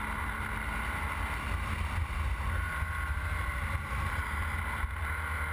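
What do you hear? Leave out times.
Formula Vee race car's air-cooled VW flat-four engine running hard at racing speed, heard from on board, with small rises and falls in pitch through the corners.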